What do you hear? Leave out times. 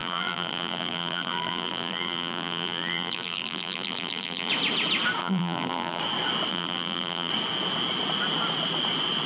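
A chorus of calling frogs and insects: a steady high-pitched trilling, with stretches of faster pulsed trills and many faint short rising chirps.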